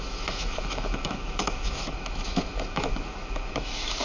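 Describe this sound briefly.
Scattered light clicks, taps and rustles of a violin case and its cloths being handled while a violin and bow are taken out, a few taps sharper than the rest.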